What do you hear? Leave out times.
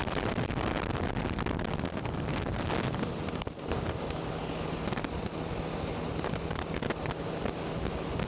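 Flex-wing microlight trike in flight: the engine's steady drone mixed with heavy wind rush buffeting the microphone.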